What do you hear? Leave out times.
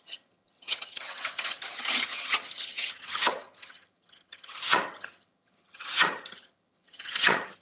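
Hand-handled food prep sounds: parchment cooking paper crinkling as it is fitted into a bamboo steamer, and napa cabbage leaves being torn and broken by hand. Heard as an irregular series of separate crisp rustling and tearing sounds, some louder than others.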